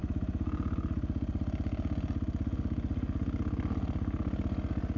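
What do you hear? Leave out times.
Dirt bike engine idling steadily with an even exhaust beat.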